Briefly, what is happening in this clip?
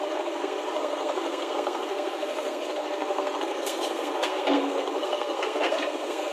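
Diesel engine of a JCB backhoe loader running steadily with a mechanical rattle while the machine digs and loads soil.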